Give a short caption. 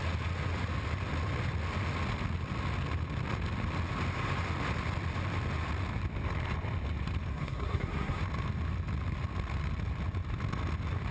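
Loud, steady rush of freefall wind buffeting a helmet camera's microphone.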